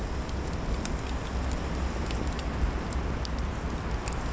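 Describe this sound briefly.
Wood campfire crackling, with frequent sharp pops and snaps over a steady low rumble.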